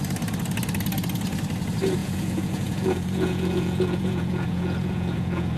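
A vehicle's engine running with a low, steady hum, heard from inside the vehicle in slow rainy traffic. About two and a half seconds in it settles into an even idle.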